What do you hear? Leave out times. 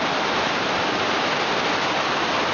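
Pacific Ocean surf breaking and washing up a sandy beach: a steady, continuous rush of water.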